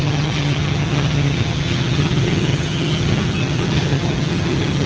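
Steady low rumble of motor-vehicle engines running close by, growing a little louder about two seconds in.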